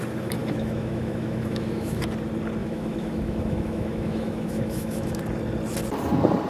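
A boat's engine running steadily, a low even hum, with a few small clicks near the start. The hum changes in tone about six seconds in.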